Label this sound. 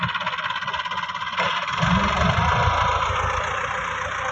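tractor engine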